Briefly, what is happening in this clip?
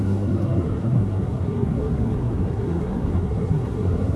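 Steady engine and road noise heard inside the cabin of a moving car: a low rumble with a faint hum.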